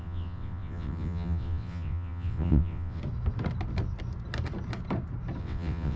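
Wire of a metal clothes hanger clicking and scraping against a plastic kayak hull as it is fed through a hatch. Short bird chirps come in near the start.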